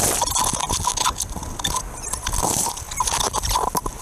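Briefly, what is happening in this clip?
Whitewater from breaking waves splashing over a handheld action camera in the surf: irregular bursts of rushing, crackling water noise with sharp knocks and splashes against the camera.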